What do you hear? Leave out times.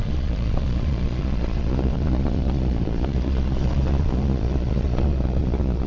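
Steady wind rush on the microphone from riding, over a Yamaha Tracer 9 GT's three-cylinder engine running at an even cruising pace.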